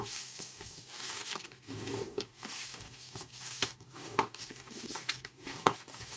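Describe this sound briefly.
Cardstock being folded along its score lines and rubbed down with a bone folder: continual paper rustling and rubbing strokes, broken by a few sharp taps.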